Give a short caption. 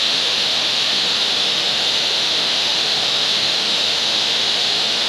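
Heavy rain pouring steadily, a dense even hiss that keeps the same level throughout.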